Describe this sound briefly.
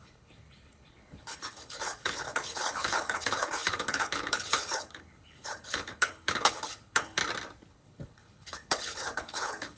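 Metal spatula scraping and clinking against a stainless steel pan as food is stirred.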